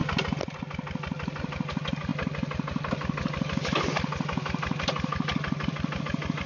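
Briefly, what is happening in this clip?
Kubota RT140 Plus walking tractor's single-cylinder diesel engine running under load in wet mud, with an even, rapid beat of firing strokes.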